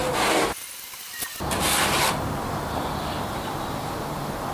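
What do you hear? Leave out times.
Hands-on work noise from fitting a window: scattered clicks and knocks.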